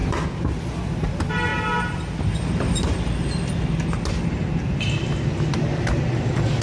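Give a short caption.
Street traffic rumbling steadily.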